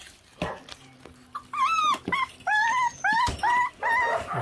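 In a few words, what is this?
puppy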